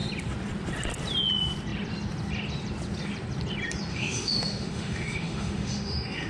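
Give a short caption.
Small birds singing outdoors.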